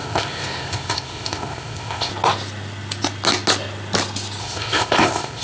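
Fingers picking and scraping at sticky security-sticker residue on a cardboard box: faint, scattered scratches and clicks, the sharpest about two and a half seconds in.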